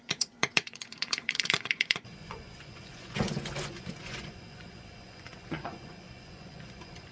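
A metal spoon clinking rapidly against a glass mug while stirring a thick sauce, the clinks coming faster for a moment before stopping. Then sliced cabbage and onion drop into a pan of boiling water about three and a half seconds in, followed by the steady hiss of the water on the gas stove.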